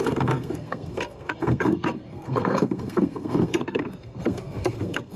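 Glass and ceramic dishes clinking and clattering irregularly as they are shifted around by hand in a crowded bin.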